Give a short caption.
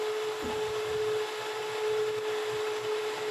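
Steady hum of a running machine with one constant whine held on one pitch, unchanged throughout.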